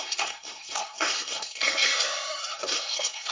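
Steel spoon stirring dried corn kernels in hot oil in an aluminium pressure cooker, scraping and clattering against the pot, before the kernels have begun to pop. A ringing tone sounds for about a second, starting about one and a half seconds in.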